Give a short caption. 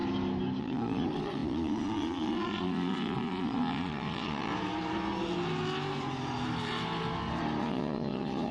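V8 saloon race cars running on the circuit, more than one heard at once, their engines rising and falling in pitch as they brake, change gear and accelerate through the corners.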